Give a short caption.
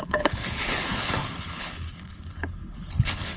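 A steel cleaver scraping and knocking against a wooden cutting board, with about a dozen sharp taps, as chopped green pepper scraps are knocked off into a plastic bag. The plastic bag crinkles between the taps.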